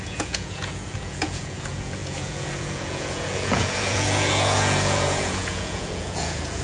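Light clicks and taps from handling the wiring and plastic handle housing of an electric planer. Under them runs a steady low mechanical rumble that grows louder for about two seconds past the middle.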